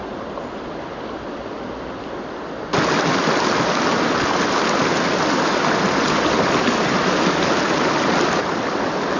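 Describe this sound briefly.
Fast, shallow mountain river rushing over boulders and stones.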